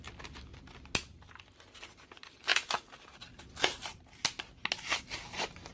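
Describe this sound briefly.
Plastic blister pack and its cardboard backing being torn apart and crinkled by hand, giving irregular crackling and ripping.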